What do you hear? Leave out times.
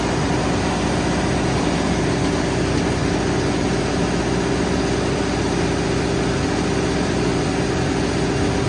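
Cummins NTA-855-G2 diesel engine of a 300 kW generator set running steadily at its 1800 rpm governed speed. It is a 14-litre turbocharged inline six, and it gives an even, loud hum with a steady low drone.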